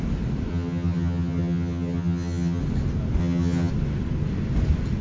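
Interior of a Chevrolet 4500 ARBOC Spirit of Freedom shuttle bus: a steady low engine and drivetrain rumble heard inside the passenger cabin.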